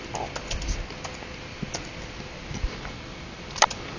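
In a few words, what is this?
keyboard and mouse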